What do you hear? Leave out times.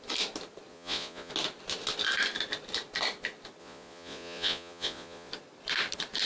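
A large hen's eggshell cracking and being pried apart by fingers over a ceramic bowl: scattered small clicks and crackles.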